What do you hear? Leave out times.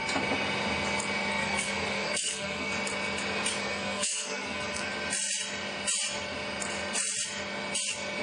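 Electric grinding machine running with a steady motor hum.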